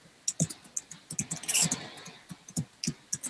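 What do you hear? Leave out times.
Typing on a computer keyboard.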